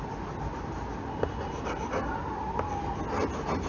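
Chalk writing on a chalkboard: faint scratching strokes with a few short ticks as the chalk meets the board.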